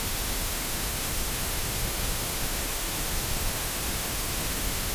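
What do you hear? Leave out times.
White-noise static: a dense, even hiss across all pitches, brightest in the highs, with a fast flutter in level.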